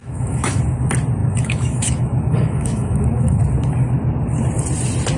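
Steady low rumble with a few sharp clicks and rustles over it.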